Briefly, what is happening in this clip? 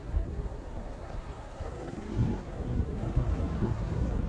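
Wind buffeting the microphone over small waves washing against the jetty's rocks.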